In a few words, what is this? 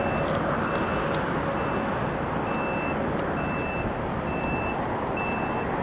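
jet engine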